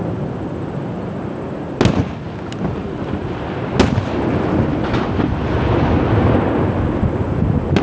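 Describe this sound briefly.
Aerial firework shells bursting with sharp bangs over a continuous low rumble.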